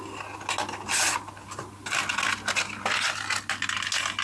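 A small cardboard toy box being opened by hand: scratching, tearing and rustling of the packaging, sparse at first and busier from about halfway through.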